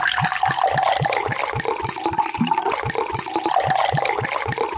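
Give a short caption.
Wine pouring into a glass.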